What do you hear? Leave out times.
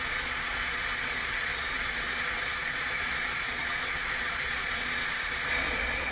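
Swiss-type CNC lathe machining a small brass and aluminium part: a steady hiss with faint steady whining tones.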